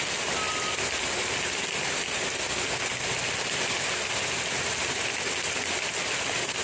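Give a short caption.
Light rain pattering steadily outside a window, faint.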